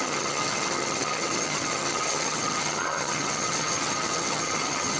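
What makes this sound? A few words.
blower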